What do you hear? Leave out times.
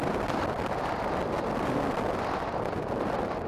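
Wind buffeting a helmet-mounted camera's microphone on a moving trail motorbike, over the engine's steady running. The rush is continuous and loud, with no clear engine note rising above it.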